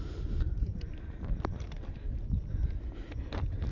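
Wind rumbling on the microphone, with a few faint clicks.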